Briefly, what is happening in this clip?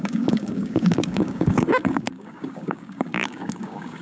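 Underwater sound picked up by an iPhone 4S sealed in an underwater housing.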